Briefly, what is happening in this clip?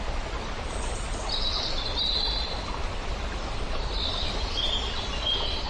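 Birds chirping and calling in short bursts, on and off, over a steady outdoor hiss.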